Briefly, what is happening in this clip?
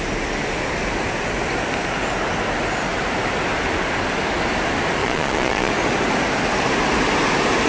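River water rushing steadily over rocks.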